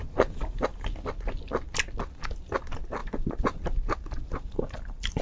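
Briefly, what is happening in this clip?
Close-miked chewing of cooked octopus: a dense run of wet smacking clicks from the mouth.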